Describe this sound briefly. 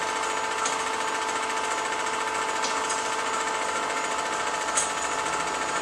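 Home-movie film projector running: a steady mechanical clatter and whir with a constant hum, broken by a few faint clicks.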